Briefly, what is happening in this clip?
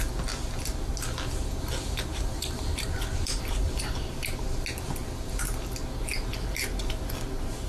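A child chewing crisp raw lettuce, herbs and cucumber, with many small scattered crunching and mouth clicks over a faint steady low hum.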